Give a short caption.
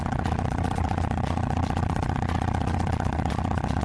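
Harley-Davidson XL1200X Forty-Eight's air-cooled V-twin running at steady cruising revs through a Rinehart 3-inch slip-on exhaust fitted with quiet baffles. The exhaust note is loud and even, with no gear changes.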